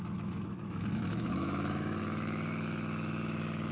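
Twin-turbo 2023 Ford F-150's engine heard from inside the cab, picking up revs about a second in and then holding a steady, higher engine note as the truck accelerates.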